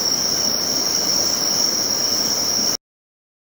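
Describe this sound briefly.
Steady high-pitched chorus of insects at dusk, one continuous shrill note, over the even rush of a fast-flowing river.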